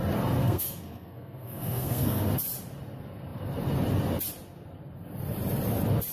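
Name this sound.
paper tube cutter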